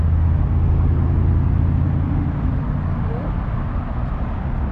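Street ambience: road traffic with a steady low engine hum, and people talking indistinctly.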